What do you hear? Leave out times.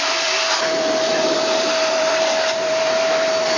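Handheld electric air duster blowing dust out of a desktop computer case: a steady high motor whine over a loud rush of air, the air noise shifting a little as the nozzle is moved around.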